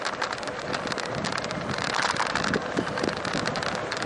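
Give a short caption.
A bicycle riding over town pavement, heard from a camera mounted on the bike: dense crackling and rattling from road vibration, with wind on the microphone and a faint steady hum.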